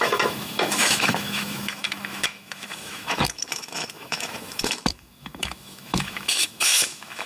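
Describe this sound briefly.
Metal tools clinking and scraping against each other and the concrete as they are handled around a mower's blade.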